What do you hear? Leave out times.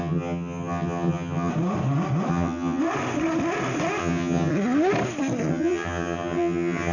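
High-performance car engine revving hard.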